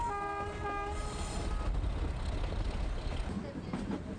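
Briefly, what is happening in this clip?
Meter-gauge passenger train running, heard from the side of a moving coach: a steady rumble and clatter of wheels on the track.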